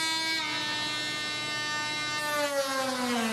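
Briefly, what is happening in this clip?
Cordless Dremel rotary tool with a cutoff wheel cutting the edge of a clear plastic windshield. Its whine keeps sagging in pitch and picking up again as the motor bogs down under the cut, a sign it is not powerful enough and is stalling.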